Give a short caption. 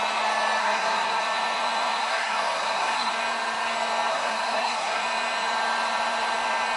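Electric heat gun blowing steadily while shrinking heat-shrink tubing onto a power cord.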